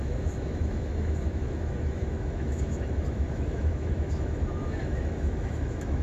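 Steady cabin noise of a passenger aircraft descending to land: a deep, even rumble of engines and airflow heard from inside the cabin.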